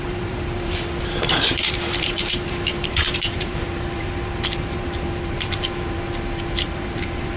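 Sharp metallic clicks and snaps of steel locking pliers gripping and working a wire end: a quick run of clicks about one and a half seconds in, then a handful of single clicks spaced out.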